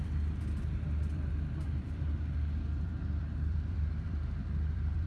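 Steady low hum of a running engine, with a few faint clicks about a half to one and a half seconds in.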